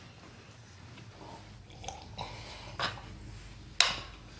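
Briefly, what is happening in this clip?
A family eating from a frying pan of charmuki: scattered small spoon clicks and scrapes against the pan, and chewing.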